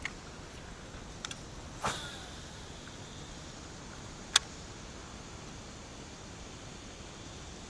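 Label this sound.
camera handling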